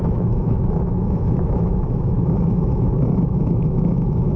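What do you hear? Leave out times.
Wind rushing over a handlebar-mounted camera's microphone on a moving road bike: a loud, steady low rumble.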